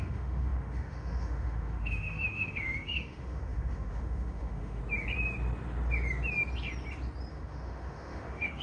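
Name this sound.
bird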